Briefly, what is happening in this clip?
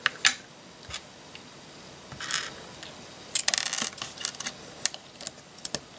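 Small 1x1 LEGO bricks clicking and rattling as fingers press them onto a brick-built figure: a scattered run of light plastic clicks.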